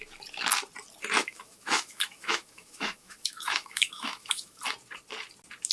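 Close-miked chewing of a salsa-dipped tortilla chip: irregular wet smacks and crunches, about three a second.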